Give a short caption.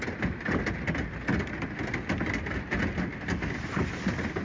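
Heavy pouring rain falling on a pickup truck's roof, heard from inside the cab: a steady, dense, uneven patter of many separate drop hits.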